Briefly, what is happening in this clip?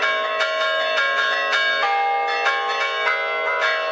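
Several church bells chimed by hand from the ringing room below, the ringer working their ropes with both hands and both feet. The bells sound in a continuous run of strikes at several different pitches, without a pause.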